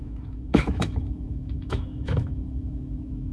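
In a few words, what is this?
paper rustling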